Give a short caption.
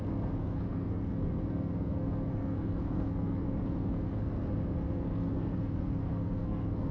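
Engine running at a constant speed, giving a loud, steady drone with a fixed pitch.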